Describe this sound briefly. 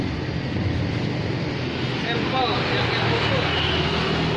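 Roadside traffic: motorbike engines running and passing.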